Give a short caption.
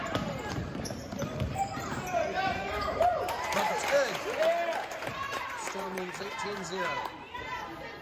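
A basketball bouncing on a hardwood gym floor during play, with voices from the court and stands ringing in the hall.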